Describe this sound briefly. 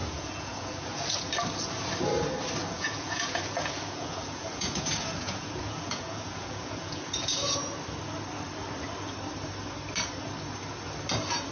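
Samosas deep-frying in hot oil with a steady sizzle, while a metal slotted spoon and a wire skimmer clink and scrape against the steel pan.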